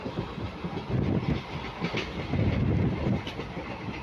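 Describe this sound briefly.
Indian Railways passenger coach running at speed: a steady rumble of wheels on the track with irregular clattering thuds, heard at an open window.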